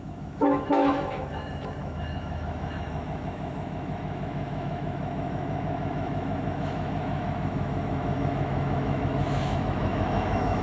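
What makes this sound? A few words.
freight train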